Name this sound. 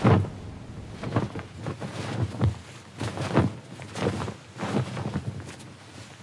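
footsteps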